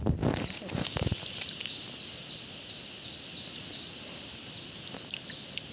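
A bird repeating short, high, falling chirps, about two a second, over a steady high hiss. Several loud, low thumps come in the first second or so.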